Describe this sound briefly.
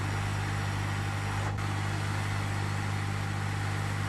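Hot air rework station's blower running steadily, a low hum under a hiss of hot air.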